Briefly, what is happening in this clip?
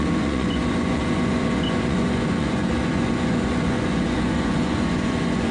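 Haas VF-2B vertical CNC machining center running with a steady mechanical hum of several held tones, with faint ticks now and then.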